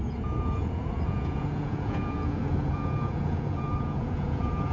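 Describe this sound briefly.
Shantui DH17 crawler bulldozer's diesel engine running steadily under load while pushing wet earth.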